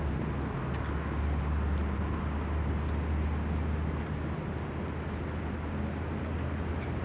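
Steady low rumble of city traffic, an even background drone with no distinct events.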